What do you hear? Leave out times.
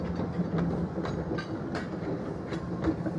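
Narrow-gauge train worked by a Hunslet 0-4-0 saddle tank steam locomotive approaching, with a steady rumble and an irregular run of sharp clicks from the wheels over the rail joints.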